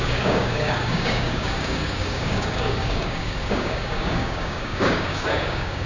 頭份中山市場, Toufen City - Traditional Markets
vendors peddling, Traditional Markets, Binaural recordings, Sony PCM D100+ Soundman OKM II
Toufen City, Miaoli County, Taiwan